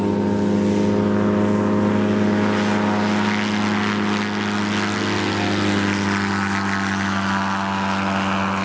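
Ultralight aircraft's engine and pusher propeller running at takeoff power as the plane rolls and lifts off: a steady drone that rises slightly in pitch at first and fades near the end.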